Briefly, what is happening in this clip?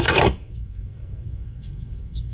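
Small metal diecast toy cars clicking and clattering against a hard plastic compartment case as they are picked through: a burst of rattles and clicks, a pause.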